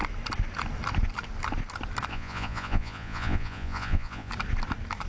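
Horses' hooves clip-clopping on a tarmac road at a brisk pace, with the beats of the ridden horse and the one just ahead overlapping in a quick, uneven patter.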